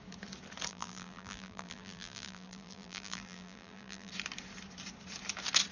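Thin decoupage paper rustling and crinkling as a large folded sheet is opened out by hand, with scattered small crackles that grow busier near the end.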